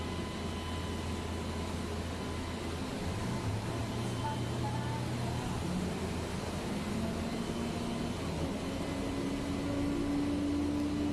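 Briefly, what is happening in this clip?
Road vehicle pulling away on a flooded, wet road, heard from inside: a steady rush of road noise.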